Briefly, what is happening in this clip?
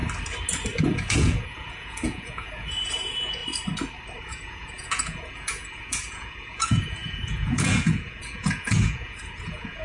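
Intel stock CPU cooler being handled and worked loose from a motherboard, its plastic and metal parts giving irregular clicks and knocks, a few of them heavier thuds.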